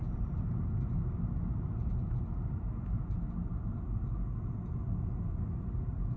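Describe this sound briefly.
Car driving along a paved country road, heard from inside the cabin: a steady low rumble of tyres on asphalt and the engine.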